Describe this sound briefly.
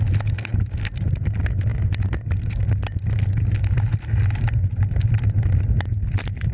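Mountainboard riding fast downhill over grass and rough ground: the pneumatic tyres rumble and the board and trucks knock and rattle constantly, with heavy wind rumble on the board-mounted microphone.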